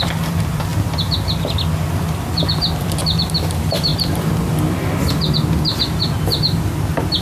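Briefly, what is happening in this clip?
Baby chick and duckling peeping.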